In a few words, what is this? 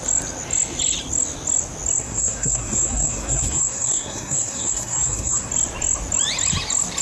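insect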